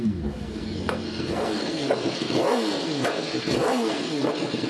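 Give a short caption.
BMW S1000RR's 999 cc inline-four with an Akrapovic exhaust revved while standing still.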